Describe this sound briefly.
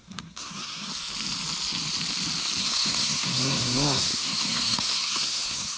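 Sausages sizzling in a long-handled cast-iron pie iron over an open wood fire.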